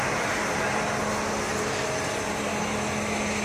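Steady low drone of the Canadian Pacific Holiday Train's engines, with the murmur of a large crowd close by.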